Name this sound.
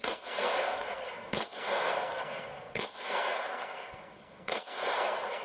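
pistol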